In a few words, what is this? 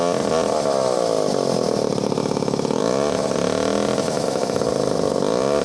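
chainsaw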